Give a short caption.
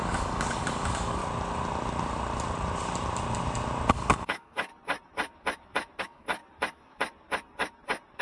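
Airsoft guns firing over a steady background hiss.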